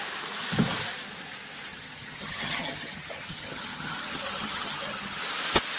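Steady wash of sea surf on a beach, broken by a few short thumps, the loudest about half a second in.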